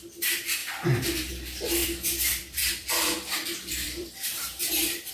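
Plastic Lego pieces clicking and rattling as they are handled, a run of short irregular clicks.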